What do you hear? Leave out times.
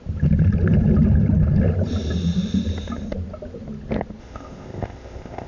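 A scuba diver breathing through a regulator underwater.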